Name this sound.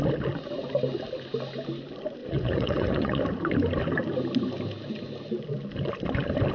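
scuba bubbles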